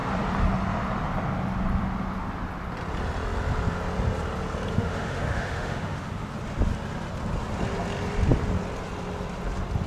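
Road traffic with wind on the microphone: a car passes close by at the start and its noise fades, then the traffic continues more faintly, with a few short knocks in the second half.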